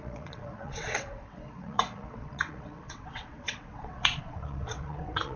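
Close-miked mouth sounds of eating an ice cream bar: about seven sharp, wet clicks and smacks at uneven intervals over a faint low background.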